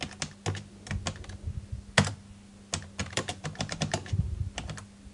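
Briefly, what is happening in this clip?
Typing on the keyboard of an Amstrad NC100 Notepad computer: quiet key clicks in irregular runs.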